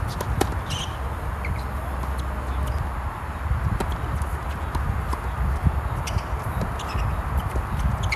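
Tennis balls being hit by rackets and bouncing on a hard court: a string of short sharp pops, irregularly spaced, over a steady low rumble.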